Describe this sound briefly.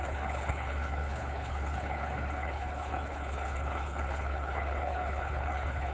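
Valtra 1780 tractor's diesel engine running steadily under load while ploughing.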